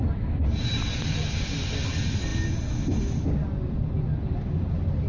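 Class 115 diesel mechanical multiple unit running along the line, heard from the driving cab as a steady low rumble. About half a second in, a hiss starts and lasts roughly three seconds before cutting off.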